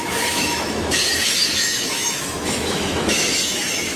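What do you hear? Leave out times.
Freight cars rolling past: steel wheels knocking rhythmically over rail joints.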